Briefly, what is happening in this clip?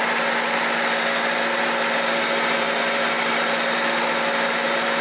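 Front wheel and CV driveshaft of a Holden Barina with its 1.6-litre engine running in gear on a hoist, making a steady mechanical whirring hum with a few constant tones. The CV joint is right out of balance and wobbling as it spins.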